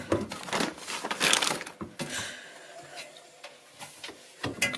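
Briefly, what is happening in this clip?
Laundry being unloaded by hand from a front-loading washing machine: the door opens and wet clothes and towels are pulled out, giving irregular rustles, bumps and handling noises with a faint steady hum underneath.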